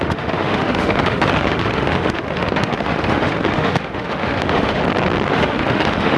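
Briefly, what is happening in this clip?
Rushing airflow buffeting the microphone of a camera mounted on a tandem hang glider in flight: loud, steady wind noise.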